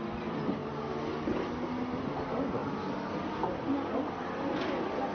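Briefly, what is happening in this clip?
Indistinct overlapping voices of several people talking, with no clear words.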